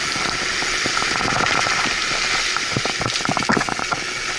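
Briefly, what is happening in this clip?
Mountain bike rolling along a paved trail: a steady rushing of tyre and wind noise, with many quick clicks and rattles from the bike over bumps.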